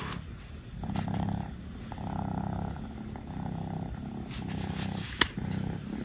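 A domestic cat purring, the purr swelling and fading in cycles a little under a second long. One brief click about five and a half seconds in.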